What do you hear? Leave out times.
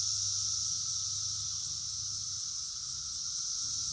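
Chorus of 17-year periodical cicadas.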